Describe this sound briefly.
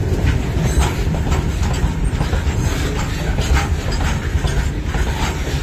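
Tarpaulin-covered BOXNL open wagons of a freight train rolling past, their wheels giving irregular clacks over the rail joints above a steady low rumble.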